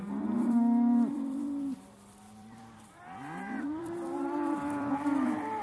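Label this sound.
cow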